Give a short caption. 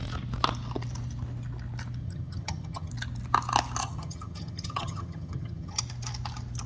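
A puppy crunching dry kibble from its food bowl in irregular small crunches and clicks.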